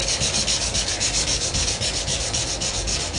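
Hand sanding of a painted wooden cabinet door: fast, even back-and-forth rubbing strokes over the paint, distressing it back to the layer beneath. The strokes stop shortly before the end.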